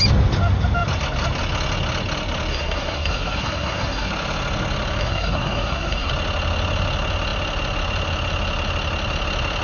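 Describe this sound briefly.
A vehicle's engine running slowly, heard from inside the cabin.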